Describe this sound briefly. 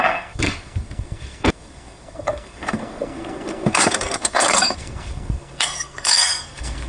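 Kitchen handling sounds: clinks of glass and dishes and scattered knocks.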